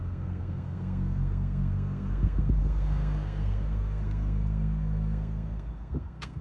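A motor vehicle passing on the road below: a low rumble that swells to a peak about halfway through and then fades, with a sharp click near the end.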